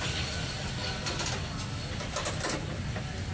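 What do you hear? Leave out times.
Metal wire grill racks and tongs clinking as the wing racks are turned over a charcoal grill, several sharp clinks scattered over a steady low mechanical hum.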